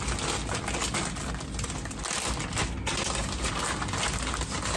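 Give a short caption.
Packaging rustling and crinkling.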